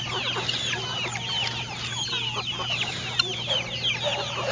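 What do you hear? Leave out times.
A large flock of chickens clucking and chirping over one another without pause, many short high calls overlapping.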